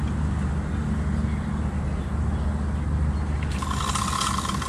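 A steady low motor drone runs throughout. From about three and a half seconds in, a fast buzzing ratchet joins it: a carp reel's drag giving line to a hooked carp pulling against the bent rod.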